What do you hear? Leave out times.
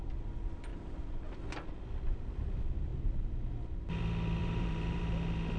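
A yacht's engine running steadily under uneven rushing noise, with a few sharp knocks.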